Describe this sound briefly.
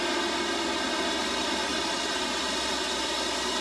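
Small plane's engine and propeller running loud and steady, heard from inside the cockpit.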